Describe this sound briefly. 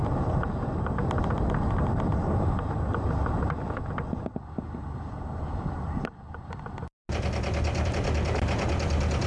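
Wind buffeting the microphone aboard a small sailboat under way: a steady low rumble full of sharp pops.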